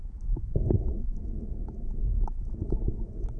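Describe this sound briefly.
Underwater camera audio while snorkelling: muffled rumbling and gurgling of water moving around the camera.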